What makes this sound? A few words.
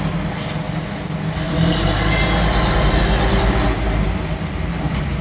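background noise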